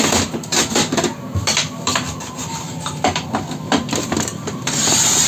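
Plastic clicks and knocks as the rear paper support of an Epson L360 printer is lifted and set upright, loudest at the start and about a second in, with scattered lighter clicks after.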